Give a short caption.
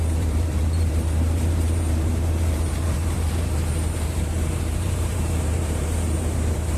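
Combine harvester running while it cuts wheat, heard from inside the cab: a loud, steady engine drone with machinery hum.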